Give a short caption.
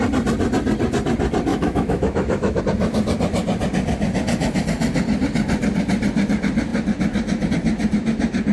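Steam-hauled passenger train crossing a concrete viaduct just overhead: a steady rumble and rapid clatter of the carriages' wheels.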